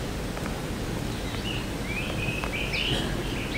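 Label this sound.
bird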